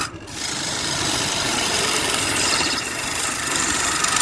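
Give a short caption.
Turning tool cutting the spinning wood of a vase blank on a wood lathe: a continuous scraping, rasping cut.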